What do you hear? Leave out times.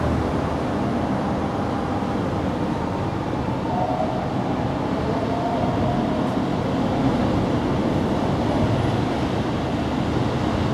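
Steady low rumble with a hiss over it: outdoor background noise, with no distinct event standing out.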